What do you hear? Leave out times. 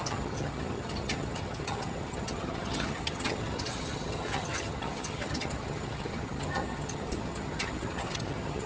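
Water leaching out of the bottom of a chamber of untreated pure sand and dripping onto a metal tray: quick, irregular ticks. This is the fast drainage that wastes irrigation water in plain sandy soil.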